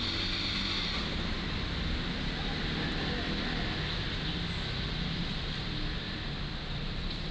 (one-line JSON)
{"title": "龍圖公園, Taipei City - in the Park", "date": "2015-06-04 16:32:00", "description": "in the Park, Bird calls, Chat", "latitude": "25.03", "longitude": "121.54", "altitude": "20", "timezone": "Asia/Taipei"}